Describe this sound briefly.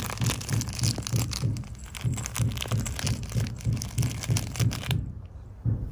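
A British Longhair cat wrestling a fabric toy on grass: crinkling and rustling as it grabs and bites.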